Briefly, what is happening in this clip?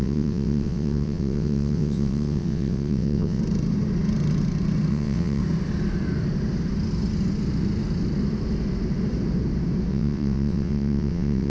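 Motorcycle engine running steadily while riding in traffic, with road and wind noise and other cars and motorcycles passing close by.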